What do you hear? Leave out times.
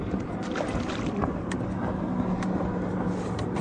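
Bass boat running on the water, its outboard motor's steady drone under wind and water noise, with sharp knocks now and then.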